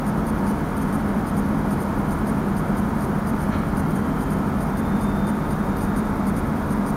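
Steady running noise of an NS Sprinter Lighttrain electric trainset heard from inside the driver's cab: a soft rumble with a constant low hum and faint ticking.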